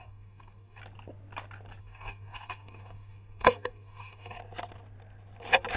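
Handling noise from model railway parts being taken out of polystyrene foam packaging: rustling, crackling and small clicks, with two sharper knocks about three and five seconds in, over a steady low hum.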